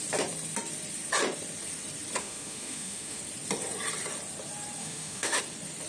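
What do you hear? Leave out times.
Capsicum bhaji sizzling in oil in a pan while a spatula stirs it. A steady sizzle runs under irregular scrapes and taps of the spatula against the pan.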